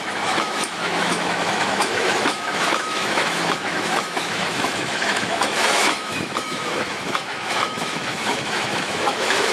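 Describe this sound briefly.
Loaded freight train passing close by: the diesel locomotives, an RSD16 and a GT22, run past with their engines.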